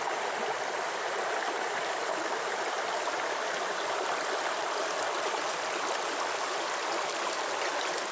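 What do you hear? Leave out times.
Shallow, rocky mountain creek flowing over stones in a steady rush of water.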